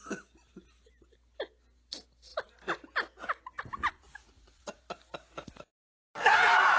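A person giggling in short, quick bursts, several falling in pitch, coming thickest in the middle. After a short break near the end, a louder, busier stretch of voices begins.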